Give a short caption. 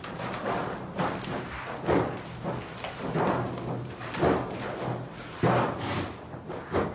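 Sheet-metal workshop sounds.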